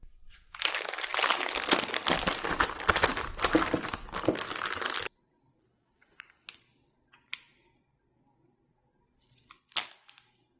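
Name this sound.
piping bag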